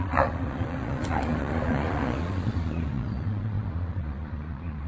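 Steady low hum of road traffic, swelling about two seconds in as a vehicle passes. Near the start a dog gives two short, sharp barks.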